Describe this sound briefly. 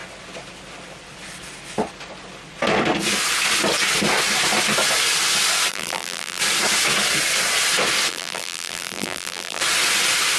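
Dishes and utensils clinking and knocking on a kitchen counter, one clatter at a time.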